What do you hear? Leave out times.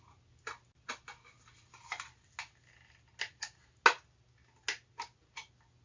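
Tin snips cutting through the thin sheet metal of an Altoids tin: about a dozen sharp, irregularly spaced snips.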